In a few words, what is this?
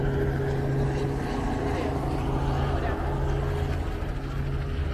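engine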